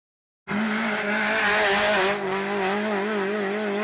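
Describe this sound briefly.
Race car engine held at high revs as the car climbs the road toward and past the listener.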